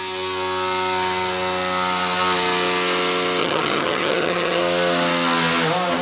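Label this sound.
oscillating multi-tool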